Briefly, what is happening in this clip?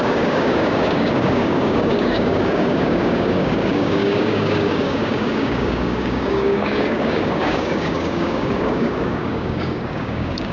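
Road traffic passing on a wet road.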